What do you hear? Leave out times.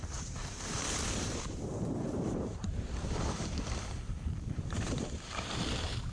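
Wind buffeting the camera microphone during a ski descent, a constant low rumble.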